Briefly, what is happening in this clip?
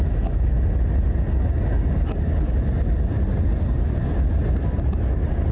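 Airliner cabin noise: a loud, steady, deep rumble of the engines and rushing air, with no let-up.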